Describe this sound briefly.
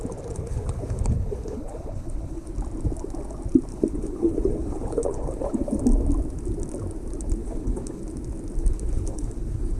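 Underwater water noise heard through a submerged camera: a low, muffled rumbling and sloshing, with a fine steady crackle high above it.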